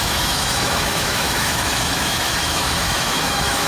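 Boat davit's winch running steadily under load as it hoists a scooter up to the flybridge.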